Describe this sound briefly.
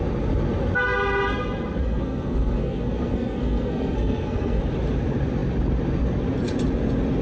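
Manhattan street traffic: a steady low rumble of engines.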